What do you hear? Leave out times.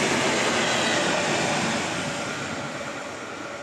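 An InterCity train hauled by an E402B electric locomotive passing through the station at speed.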